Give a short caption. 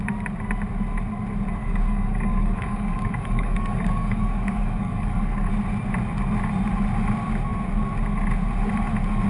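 Airflow rushing over the microphone of a camera mounted on a hang glider in flight: a steady low buffeting rumble, with faint wavering high tones now and then.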